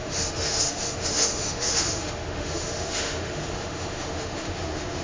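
Food-trailer kitchen noise: a steady low hum of running equipment, with a run of short scraping strokes from about half a second to three seconds in.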